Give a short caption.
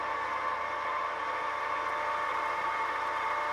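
Record CL1 wood lathe running steadily with a constant motor whine, while a roughing gouge cuts a spinning teak blank, a continuous shaving hiss as the blank is roughed down smooth.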